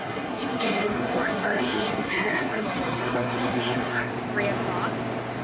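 A woman talking to the camera over a steady low mechanical hum, which grows stronger about two and a half seconds in.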